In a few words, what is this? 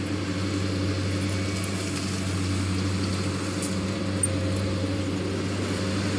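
tractor engine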